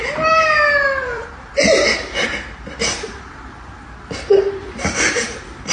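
A domestic cat gives one long meow that falls in pitch, about a second long, near the start. A woman's fake sobbing and whimpering follow in short bursts.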